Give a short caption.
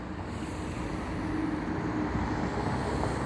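Street traffic.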